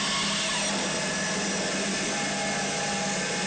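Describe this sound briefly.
Band saw running and cutting lengthwise through a turned wooden vase, with a steady motor hum under the blade's hiss.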